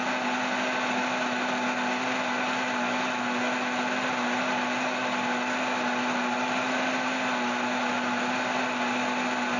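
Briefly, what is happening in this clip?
Britânia B1000 1200 W six-blade countertop blender running steadily, puréeing kiwi in water. Its motor holds a constant pitch throughout.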